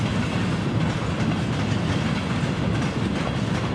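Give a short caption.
Freight train of railway tank cars rolling past, wheels clattering steadily over the rail joints.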